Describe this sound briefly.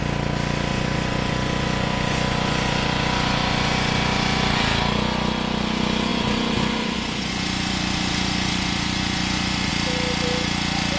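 An engine running steadily at a constant idle-like speed.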